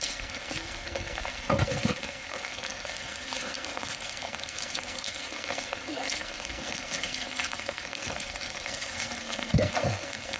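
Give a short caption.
Light rain pattering and hissing steadily, with a few hard knocks of concrete cinder blocks being set down and stacked.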